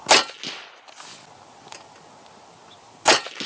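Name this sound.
rifle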